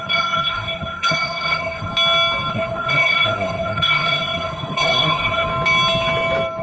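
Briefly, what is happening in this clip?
Replica Union Pacific No. 119 steam locomotive blowing its whistle in one long blast and a short toot.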